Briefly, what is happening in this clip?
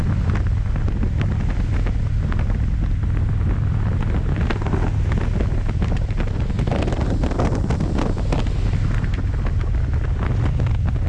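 Heavy wind noise buffeting the microphone on a touring motorcycle riding at highway speed, with the engine running steadily underneath.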